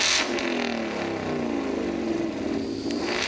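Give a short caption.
2015 Ford Mustang GT's 5.0-litre V8 through an MRT KR muffler-delete exhaust with an H-pipe and no mufflers.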